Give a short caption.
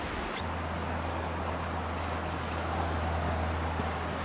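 Forest ambience.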